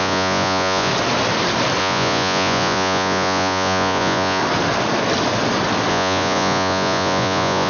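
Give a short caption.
Fast stream water rushing over rocks, a steady, even rush.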